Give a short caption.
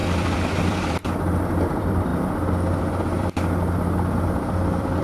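Dump truck diesel engines running at a steady idle, a continuous low hum that changes abruptly several times.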